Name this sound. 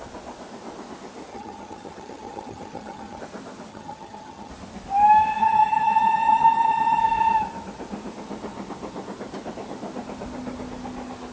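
steam whistle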